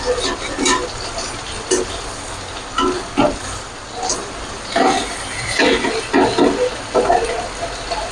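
A metal spatula scraping and clinking against a kadai as prawns are stirred and turned in hot oil, with a faint sizzle underneath. There are several short clanks, closer together in the second half.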